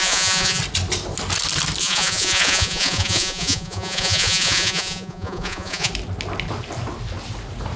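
Something being crumpled and crinkled by hand, in irregular bursts for about five seconds, then a few fainter crackles.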